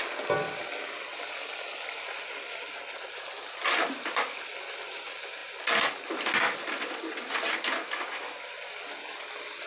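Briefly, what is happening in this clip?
Metal spoon clinking and scraping against a wok several times.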